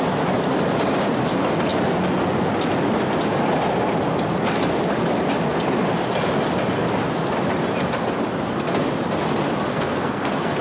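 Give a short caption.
Freight cars of a short train rolling across a steel railway bridge.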